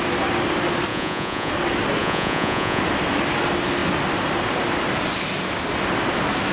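Dairy bottling line running: steady machinery noise with a constant hum as capped plastic bottles move along the conveyor. A short high hiss comes twice, about a second in and again about five seconds in.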